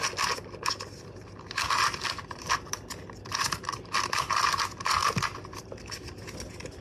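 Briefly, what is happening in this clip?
GAN stickerless 2x2 speedcube being turned fast by hand.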